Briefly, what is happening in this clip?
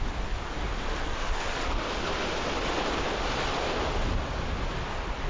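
Waves washing against the rocks of a jetty, with wind buffeting the microphone.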